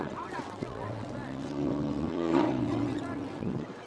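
A motor engine drones steadily from about a second in, its pitch rising slightly and falling back before it fades out near the end; voices are heard at the start.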